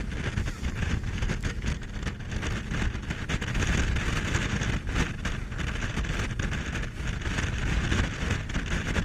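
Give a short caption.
Wind rushing over the microphone of a RIB boat under way at speed, over the drone of the boat's engine and water rushing against the hull.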